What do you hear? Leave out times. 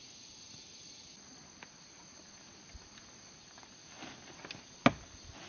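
Steady high-pitched drone of insects in the forest.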